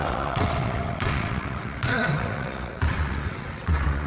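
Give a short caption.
A basketball bouncing repeatedly on a hardwood gymnasium floor during play, with players' shouts and calls scattered through, in a large hall.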